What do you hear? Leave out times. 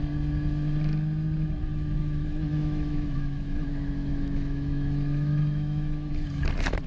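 Motorcycle engines running and revving in three short stretches, the pitch sometimes held steady and sometimes rising and falling.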